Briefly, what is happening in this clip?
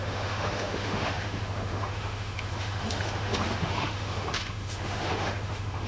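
Water sloshing and splashing as a spotted hyena tugs at a carcass lying in a shallow waterhole.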